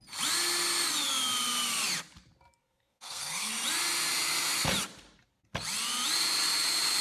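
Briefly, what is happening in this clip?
A power driver drives small screws into a pine board in about ten short runs of motor whine.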